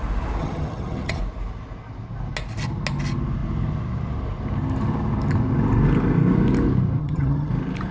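Steel spoon clinking and scraping against a stainless steel plate of fried rice, with a few sharp clinks, the loudest two close together about two and a half seconds in, and chewing between spoonfuls.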